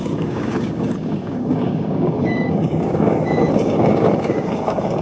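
Vehicle engine running with a steady low rumble, with a few short high beeps around the middle.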